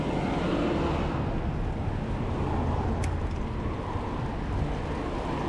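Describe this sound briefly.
Motor traffic, among it a school bus, passing along a street, heard from a moving bicycle over a steady rumble of road and wind noise. The vehicle sound swells and fades several times.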